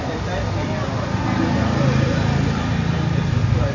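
Steady low hum of motor traffic, with faint voices in the background.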